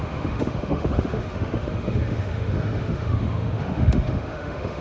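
Fire + Rescue NSW fire engine running with a steady low rumble, a faint tone sliding slowly up and back down over about three seconds, and a sharp thump about four seconds in.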